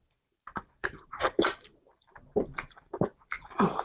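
Close-miked chewing of soft amala in tomato sauce, in irregular short bursts with brief pauses between.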